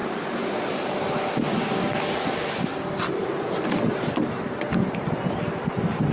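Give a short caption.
Sharp clicks and knocks as a BMW X6's door is handled and opened.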